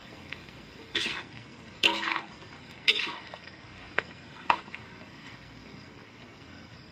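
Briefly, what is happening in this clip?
Metal spatula scraping and stirring chopped pork in a wok, in short irregular strokes.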